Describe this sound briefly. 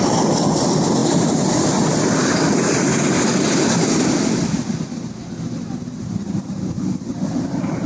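Ocean surf washing onto the beach with wind buffeting the microphone.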